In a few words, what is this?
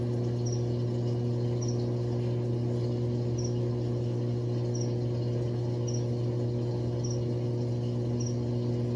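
washing machine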